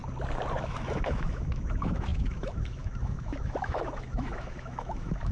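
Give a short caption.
Irregular water splashing and sloshing from a hooked smallmouth bass being played and landed in a creek, with wind buffeting the microphone.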